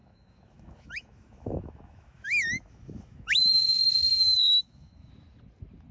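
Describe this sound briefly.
A shepherd's whistle commands to a working sheepdog: three long, level, high blasts, with short arching and quick rising whistles between and after them.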